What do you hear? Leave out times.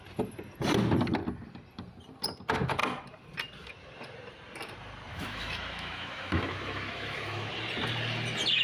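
A padlock being unlocked and worked off the iron hasp and sliding bolt of an old wooden door: a string of sharp metal clicks, clanks and key rattles. Small cage birds chirp faintly.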